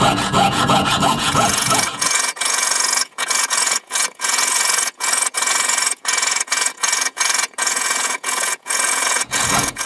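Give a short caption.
Jeweler's saw cutting through a silver back plate in quick, even strokes.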